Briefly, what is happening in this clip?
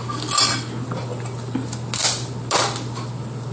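Tableware clinks and knocks as crab is handled over a ceramic dinner plate with a fork on it: about six short, sharp taps spread out.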